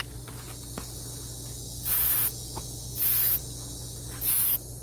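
Aerosol can of cold galvanizing spray paint hissing in three short bursts of about half a second each, sprayed onto steel anchor bolts.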